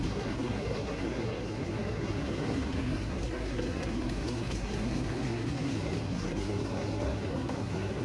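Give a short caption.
Circus train's loaded flatcars rolling steadily past close by, wheels clicking over the rail joints, with a faint high wheel squeal that comes and goes.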